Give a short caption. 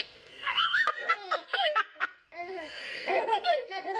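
A 14-week-old baby laughing in a long run of short belly-laugh bursts, each gliding up and down in pitch, with brief pauses between.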